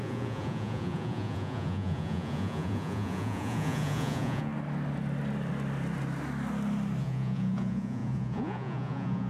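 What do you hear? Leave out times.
Sports and racing car engines running at low revs in a pit lane.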